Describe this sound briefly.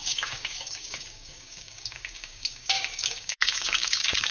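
Whole spices (cumin, fenugreek seeds, bay leaves, dried red chillies, black pepper) sizzling with fine crackles as they hit hot mustard oil in a kadhai for a tadka.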